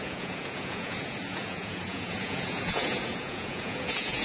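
Thermoforming vacuum packaging machine running, with a sharp pneumatic click about three seconds in and then a short, loud burst of hissing air near the end, as on a pneumatic valve venting.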